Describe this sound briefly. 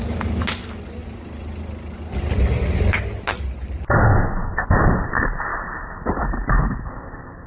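A car tyre rolling slowly over and crushing small objects on pavement, in a run of separate takes: many sharp cracks and crunches over a low steady rumble from the car, with abrupt changes from one take to the next.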